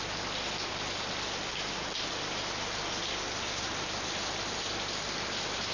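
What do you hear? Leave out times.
Small waterfall splashing and trickling down rock in a gorge: a steady rush of falling water with scattered drips and splashes.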